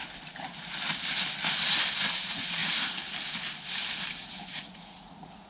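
Crackly rustling of dry grass and leaves that swells for about four seconds and then fades.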